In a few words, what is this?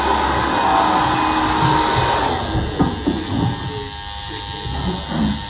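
beard trimmer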